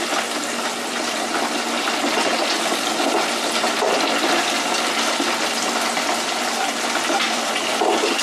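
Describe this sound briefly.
Hot oil sizzling and bubbling steadily in a small electric deep fryer as shrimp and vegetable tempura fry, with occasional light clicks and taps from tongs and a plate.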